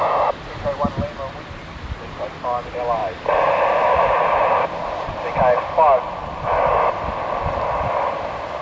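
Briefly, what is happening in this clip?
Narrow-band FM receiver audio from a Yaesu FT-817 tuned to the AO91 amateur satellite's 2 m downlink. Fragments of other amateur stations' voices break in and out between stretches of hiss as the satellite signal fades.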